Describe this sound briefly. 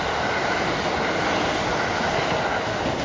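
Electric passenger train passing close at speed, a steady loud rolling rumble with wheels clattering over the rail joints.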